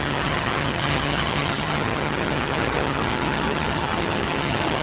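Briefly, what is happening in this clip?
Busy city street traffic: cars and motor scooters passing close by, a steady rush of engine and tyre noise.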